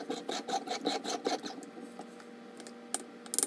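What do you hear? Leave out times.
Shredded cabbage being packed into a glass jar by hand: rustling and crunching with many light clinks and knocks of glass and wood, and a few louder knocks. A faint steady hum runs underneath.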